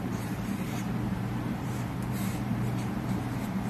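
Marker pen drawing on paper: faint, scattered scratchy strokes over a steady low hum.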